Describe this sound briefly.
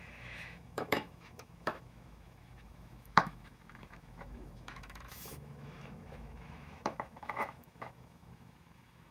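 Scattered light knocks and clinks of small objects being handled and set down on a tabletop, with the soft rustle of a paper towel.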